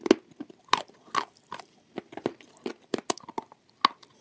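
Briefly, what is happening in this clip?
Close-miked chewing and crunching of cookies, with many irregular crisp crunches over wet chewing.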